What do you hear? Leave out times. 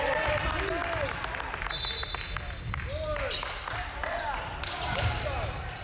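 Basketball shoes squeaking on a hardwood gym floor and a ball bouncing during play.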